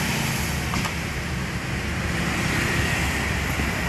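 Steady low rumble of road traffic, with a faint click about a second in.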